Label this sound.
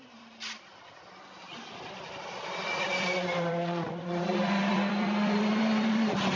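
rally car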